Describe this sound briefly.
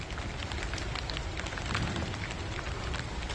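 Steady rain falling, faint, with many small drops ticking.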